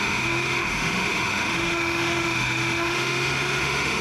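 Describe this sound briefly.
Street stock race car's engine heard from inside its cabin, running hard on a dirt oval, its pitch rising and falling again and again as the driver accelerates and lifts off.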